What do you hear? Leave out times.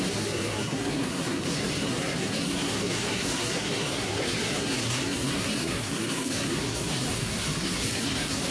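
Double-stack intermodal container well cars rolling past at close range: a steady rumble of steel wheels on rail, with clickety-clack over the rail joints.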